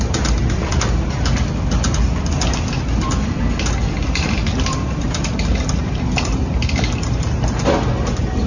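Wire shopping cart rattling and clicking as it is pushed along, with a steady low rumble from its rolling wheels.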